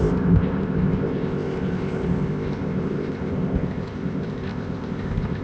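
Boat motor running with a steady, even hum.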